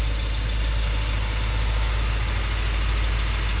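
Ford Capri 1600 engine idling steadily, heard through the open-doored cabin.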